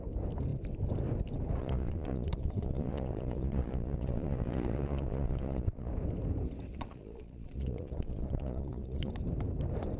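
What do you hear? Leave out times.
Mountain bike riding over a dirt trail, heard from a camera mounted on the bike: a continuous low rumble of tyres and wind on the microphone, with rattling from the bike.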